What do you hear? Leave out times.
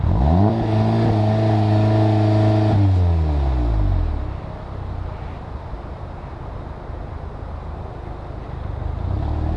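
VW Golf Mk7 GTI Performance's turbocharged 2.0-litre four-cylinder with the mid resonator deleted.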